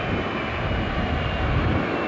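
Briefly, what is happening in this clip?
Airliner's jet engines rumbling steadily, with a high whine that slowly falls in pitch.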